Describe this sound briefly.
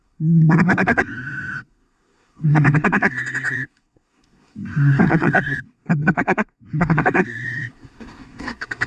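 Mallard duck call blown by a hunter.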